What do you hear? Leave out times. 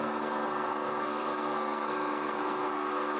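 Hydraulic press running with a steady hum of many fixed tones as its ram squeezes a stack of plastic water bottles.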